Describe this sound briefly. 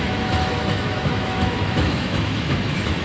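Autorack freight cars rolling past with a steady rumble of wheels on rail. High-pitched wheel squeals cut in.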